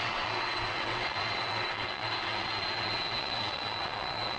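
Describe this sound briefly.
Boeing 767-300 freighter's twin turbofan engines running at taxi power: a steady rushing noise with a high whine.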